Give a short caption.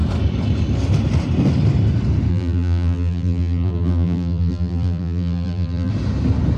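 Double-stack container train rolling past at close range.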